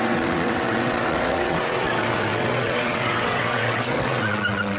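Engine of a stripped-down 1994 Mitsubishi cab-over drag truck running loudly at a steady pitch, which drops slightly about four seconds in.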